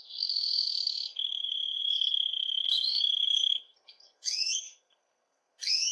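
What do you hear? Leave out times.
Domestic canary in breeding condition singing.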